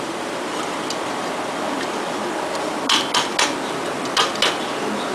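Sharp clicks and clacks of a toy magic trick's thin metal saw blade and hard plastic parts being handled. Three quick clicks come about halfway through, two more follow about a second later, and a fainter one comes near the end.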